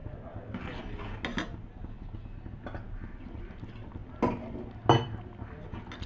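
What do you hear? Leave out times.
Metal ladle stirring a thin vegetable stew in a metal pot, scraping and knocking against the pot, with a few sharp clinks.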